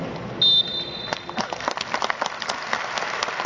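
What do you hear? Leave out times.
Stadium crowd clapping, a dense patter of many separate hand claps.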